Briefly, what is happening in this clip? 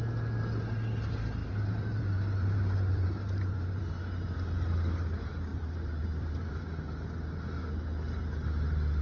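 A vehicle engine running loud and low as it drives along a rough dirt track, heard from on board.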